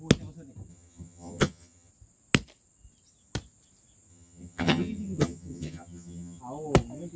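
Machete (parang) chopping wood, about eight sharp strokes roughly a second apart, over a steady high whir of crickets.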